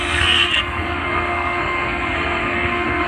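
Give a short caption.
Shop-vac-powered carpet extractor motor running steadily with a constant hum.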